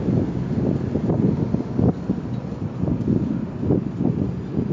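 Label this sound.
urban noise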